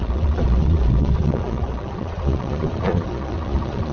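Engine idling steadily, with a brief squeak about three seconds in.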